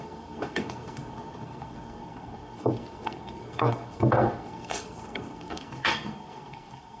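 Sharp clinks and knocks of baby carrots and a dog's muzzle against a plate on a wooden table, a handful of separate strikes with the loudest around the middle, over a faint steady hum.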